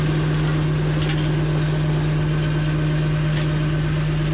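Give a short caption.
Lamborghini tractor engine running steadily under load while its PTO-driven flail mower, with swinging hammers, chops through grass, brambles and small branches, with continual crackling and snapping from the material being shredded. The sound fades slightly as the tractor moves away.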